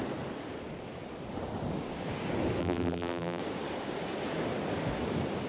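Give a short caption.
Surf washing onto a shore: a steady rush of noise that swells, eases and swells again, with some wind.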